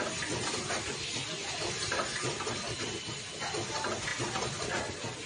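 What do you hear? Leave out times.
Automated rotary-table QCW laser spot-welding machine running: a steady mechanical hum and hiss with frequent irregular clicks and clacks from its pneumatic actuators and moving fixtures.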